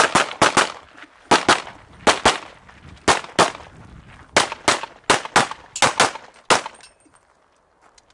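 Pistol gunshots in a fast string of about seventeen shots. Most come as quick double taps, with short pauses between the pairs as the shooter moves from target to target, and the string ends about six and a half seconds in.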